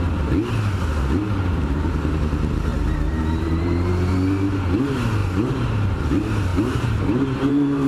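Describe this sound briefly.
Yamaha FZR sport bike's inline-four engine, heard from the rider's helmet.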